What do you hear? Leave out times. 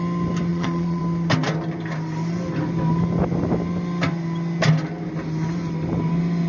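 Komatsu crawler excavator's diesel engine running at a steady working speed while the bucket levels sand.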